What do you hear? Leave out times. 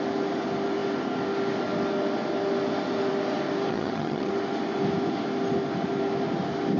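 LNER Class 801 Azuma electric train approaching along the line, heard as a steady humming tone.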